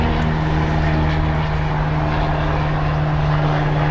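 A steady, low-pitched engine drone.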